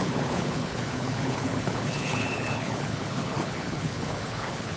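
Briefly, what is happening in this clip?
Nissan Patrol 4x4's engine running at low revs as it crawls up a muddy, rutted forest track, growing slightly fainter as it pulls away.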